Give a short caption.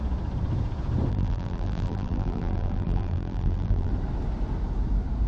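City street traffic: a steady rumble of buses, trucks and cars passing, with a few brief sharp ticks.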